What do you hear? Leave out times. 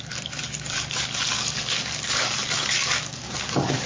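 Newspaper packing paper rustling and crinkling as hands dig through a shipping box.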